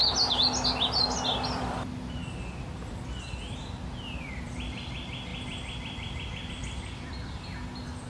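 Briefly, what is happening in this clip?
Male painted bunting singing.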